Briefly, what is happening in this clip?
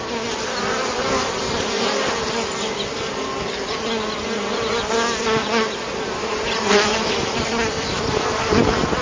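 Honey bees buzzing at a hive entrance: a steady hum of many bees, with individual bees swelling and fading as they fly close past. A few brief taps stand out in the hum.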